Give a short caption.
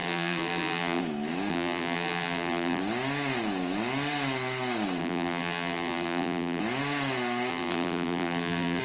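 Chainsaw cutting into a large hardwood trunk.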